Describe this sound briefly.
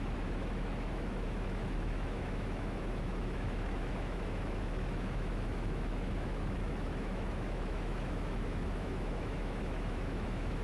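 Steady rushing noise of helicopter turbine engines and rotors, with a constant low hum underneath.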